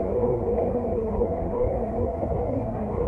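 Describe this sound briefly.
Claas Lexion 600 TT combine harvester heard from inside its cab while combining oilseed rape: a steady engine and threshing drone with a constant whine.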